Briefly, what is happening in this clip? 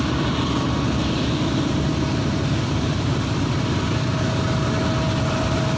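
Diesel locomotive engines of an approaching train: a steady low drone with a faint steady higher tone above it, slowly growing louder as the train nears.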